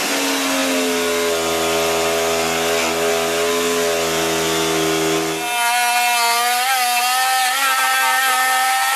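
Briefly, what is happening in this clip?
Homemade narrow-blade power saw running and cutting a circle out of a pine block, its motor pitch dipping now and then as the blade takes the load.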